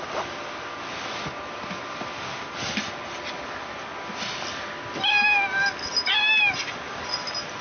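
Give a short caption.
Domestic cat meowing during play.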